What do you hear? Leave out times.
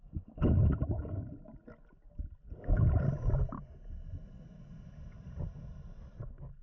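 Underwater sound picked up by a camera with a diver.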